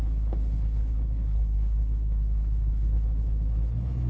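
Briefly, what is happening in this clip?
BMW E92 M3's 4.0-litre V8 with an Akrapovic exhaust running at idle, heard from inside the cabin as a steady, loud low hum.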